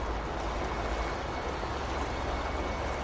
Brygidki, Gdańsk, Poland - Bells of St Bridget Church over the Radunia river
The noon bells of St Bridget Church over the Radunia river gurgling.
Apart from the standard city traffic noise there is the noise of glass polishers used nearby at the then newly built Heweliusza 18 office building.
Tascam DR-100 mk3, built-in Uni mics.
27 November 2019, 11:56